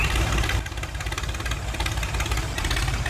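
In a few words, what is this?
engine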